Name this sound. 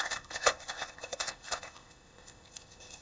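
plastic packaging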